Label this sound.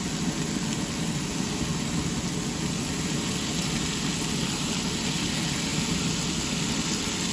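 frying pan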